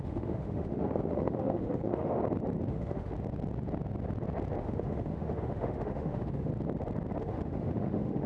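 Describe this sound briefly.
Wind rushing over the microphone of a camera mounted on a moving rowing bike: a steady low rumble.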